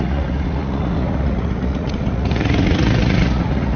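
Small single-cylinder mini bike engine idling with a steady low putter.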